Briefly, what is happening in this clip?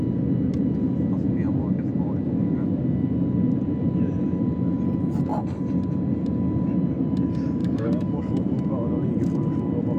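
Airbus A321neo's engines and rushing air, heard inside the passenger cabin during the climb after takeoff: a steady low rumble with a thin steady whine above it.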